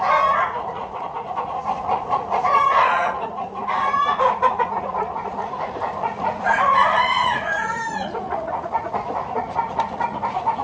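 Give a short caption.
Gamecocks crowing again and again, several crows overlapping, with clucking in between.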